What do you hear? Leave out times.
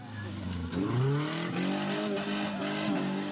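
Off-road 4x4's engine revving hard as it churns through a deep mud pit, its pitch rising and falling with the throttle.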